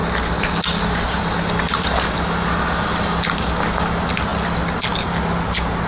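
Someone chewing food with the mouth close to the microphone: faint mouth sounds with about half a dozen short, sharp clicks and smacks scattered through, over a faint steady hum.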